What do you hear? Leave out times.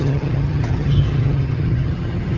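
Steady low rumble.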